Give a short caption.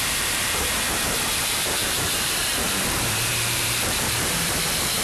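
Harsh noise wall: a loud, unchanging wall of dense static hiss, with faint short tones flickering in and out beneath it.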